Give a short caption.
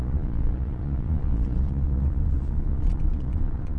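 A car being driven: a steady low rumble of engine and road noise.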